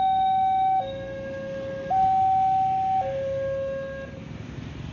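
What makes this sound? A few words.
crossing alarm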